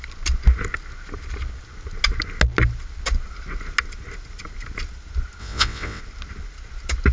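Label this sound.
ice axe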